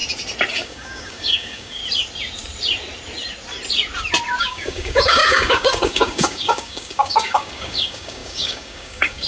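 Chickens clucking, with a louder run of quick clucks about four and a half seconds in, over small birds chirping and a few sharp taps of a knife on a wooden cutting board.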